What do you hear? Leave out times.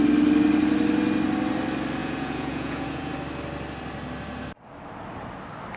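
City transit bus engine pulling away from the stop.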